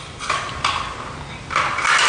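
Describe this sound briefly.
Wired remote-control toy car's small electric motor whirring in short spurts as it drives on a tile floor, with scattered clicks in the pauses between.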